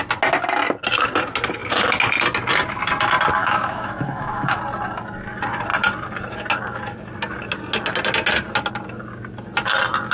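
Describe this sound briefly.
Marbles rolling and clattering through a plastic marble run: a continuous, irregular rattle of clicks as they drop through tubes and whirl around plastic funnels.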